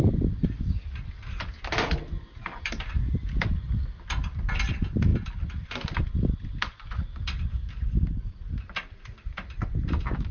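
Irregular knocks, clicks and scraping over low, uneven thumps: the noise of someone handling things and moving about up close.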